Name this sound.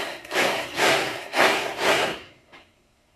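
scraping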